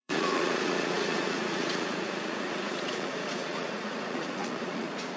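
A brief dropout to silence at the very start, then steady outdoor background noise with a faint low hum and a few faint ticks.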